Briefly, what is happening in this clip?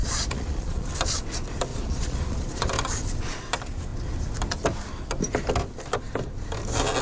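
Scattered clicks and knocks of a kayak cart's straps and buckles being undone against a plastic kayak hull, over a steady low rumble.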